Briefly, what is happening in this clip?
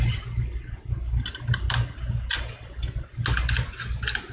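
Scattered light clicks and taps of small metal and plastic parts as an opened iPhone 11 is reassembled by hand.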